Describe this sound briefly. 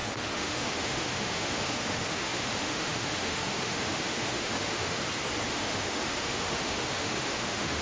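Waterfall pouring into a muddy river swollen near flood by heavy rain: a steady, even rush of falling and churning water.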